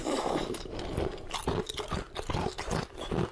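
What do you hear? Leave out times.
Ice being bitten and crunched in the mouth close to the microphone: dense, irregular cracks and crunches of breaking ice with chewing between bites.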